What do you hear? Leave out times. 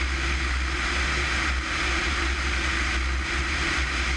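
Small propeller airplane in flight: a steady, unchanging drone of engine, propeller and rushing air.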